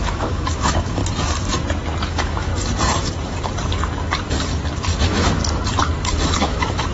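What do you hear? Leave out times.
A fluffy white dog biting and chewing a slice of watermelon: irregular wet crunches and clicks of the rind and flesh, over a faint steady low hum.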